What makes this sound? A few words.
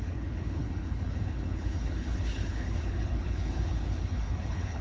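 diesel locomotive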